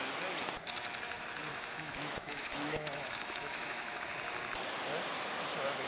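Outdoor ambience on a woodland path: footsteps on the earth track and faint voices. A high, rapidly pulsing trill comes in bursts, the longest running from about two and a half seconds to nearly five seconds in.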